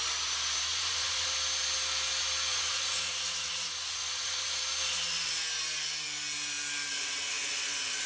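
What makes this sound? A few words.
angle grinder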